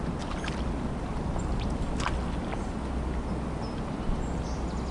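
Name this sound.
waterfowl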